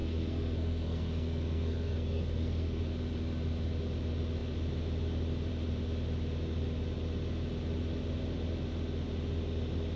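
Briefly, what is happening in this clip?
Steady drone of a light airplane's piston engine and propeller, heard on board in flight.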